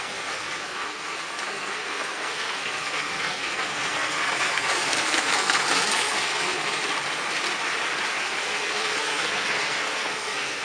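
Motorised Lego train running on plastic track, a whirring, clattering hiss of motor and wheels that grows louder as the train passes close by about six seconds in, then fades.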